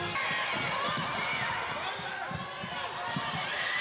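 Basketball court sounds: a ball bouncing on a hardwood floor in a few knocks about a second apart, with sneakers squeaking and faint voices in a large hall.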